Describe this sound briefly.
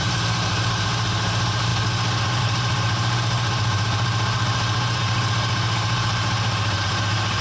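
John Deere loader tractor's engine running steadily, heard from on the tractor as it moves through snow.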